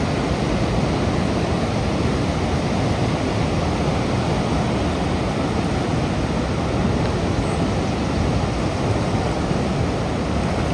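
Floodwater pouring over a low dam between concrete piers and churning in the river below: a steady, even rush of water.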